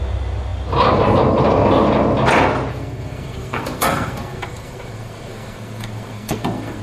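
Sheet-metal enclosure panel of a Tornos MultiSwiss CNC lathe sliding and being pushed shut, with a few sharp clicks and knocks, over a steady low hum.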